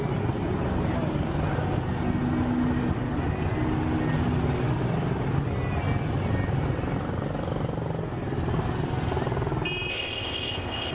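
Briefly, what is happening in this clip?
Engines of a group of small parade motorcycles running steadily as the riders pass.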